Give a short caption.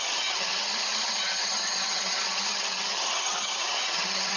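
CNC router spindle running a 1/2-inch straight-fluted plunge bit through plywood on a radial finishing pass.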